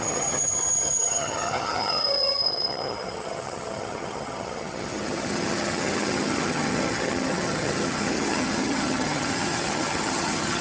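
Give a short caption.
Class 150 Sprinter diesel multiple unit at a station platform.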